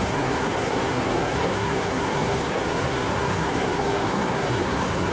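Small waterfalls on a spring-fed river, pouring steadily over rock ledges in a continuous rushing.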